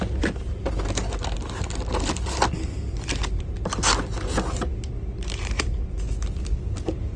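A cardboard trading-card box being opened and its foil-wrapped card packs lifted out and set down: scattered rustling, crinkling and light clicks of card stock and wrappers.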